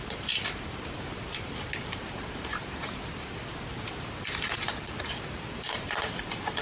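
Crinkling and sharp clicks of a protective wrap being peeled by hand off an Apple Watch case. The clicks come in short clusters: a few about half a second in, then two busier bursts past the middle.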